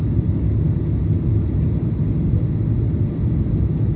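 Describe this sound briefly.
Cabin noise of a Boeing 737-800 on low final approach: a steady, loud low rumble of the CFM56 engines and airflow heard from inside the passenger cabin.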